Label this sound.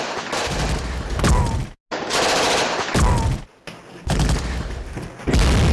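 gunfire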